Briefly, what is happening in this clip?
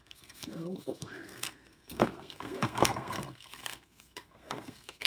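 Plastic die-cutting plates, a thin metal die and cut cardstock being handled.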